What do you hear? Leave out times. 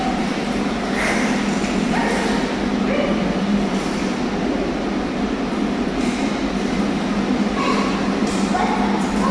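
Steady hum and hiss of an indoor pool room.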